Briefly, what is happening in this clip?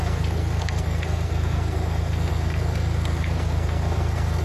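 Massey Ferguson 245 tractor engine running.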